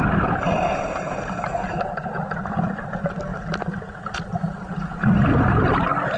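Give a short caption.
Scuba-style regulator breathing underwater on a hookah air line.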